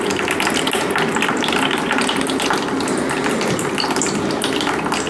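Thin stream of water trickling from a kitchen mixer tap into a stainless-steel sink, with faint, irregular little splashes and drips.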